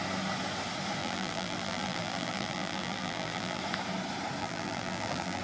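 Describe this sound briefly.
Kubota DC-70 combine harvester's diesel engine running steadily under load as the machine cuts and threshes rice, a continuous even drone.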